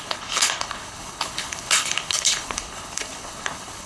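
Plastic wrappers of Tim Tam biscuit packets crinkling as they are handled. Quiet, irregular crackles, with a few sharper ones in the first half.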